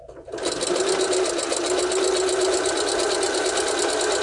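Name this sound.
sewing machine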